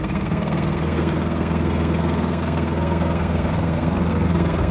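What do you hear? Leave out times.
Aixam Mega Multitruck van's small 400cc Kubota two-cylinder diesel engine running under load as the van pulls away, heard close up from the cab. It is loud and steady for most of the time.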